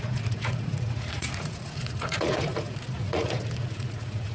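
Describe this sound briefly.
Pieces of pig head grilling on a wire rack over charcoal: a faint sizzle with a few sharp crackling pops.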